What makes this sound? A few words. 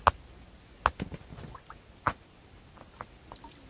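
handling noise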